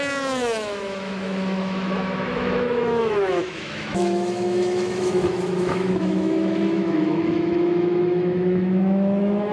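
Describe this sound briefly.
Audi R18 e-tron quattro's 4.0-litre 120° V6 TDI diesel race engine. First a car slows for a corner, its engine note falling.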